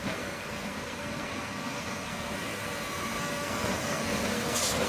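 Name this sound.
tram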